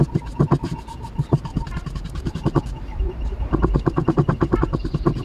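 Small paintbrush scrubbing black paint onto a rough wooden board in quick back-and-forth strokes, about five a second. One run of strokes ends just after the start, and another comes past the middle.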